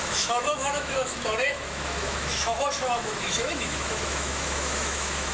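A man speaking in short phrases with pauses, over a steady low hum and background noise.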